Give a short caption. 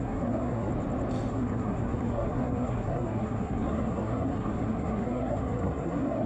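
Steady low rumble of a large container ship's engines and machinery as the ship passes close by, even and unbroken.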